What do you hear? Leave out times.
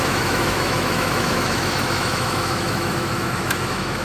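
John Deere 6830 Premium tractor's six-cylinder diesel engine idling with a steady low hum.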